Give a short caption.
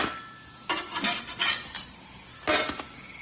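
Metal spatula scraping under pigs in a blanket on a baking stone and clinking against a metal pizza pan as they are lifted across.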